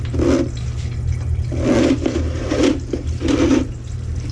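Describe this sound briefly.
Electric drum-type kitchen sink snake running with a steady motor hum while its cable is drawn back out of the drain into the spinning drum.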